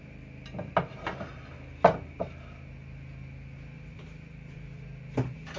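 Kitchen utensil knocking and clinking against a frying pan: a few short, sharp knocks in two clusters, the loudest about two seconds in, over a steady low hum.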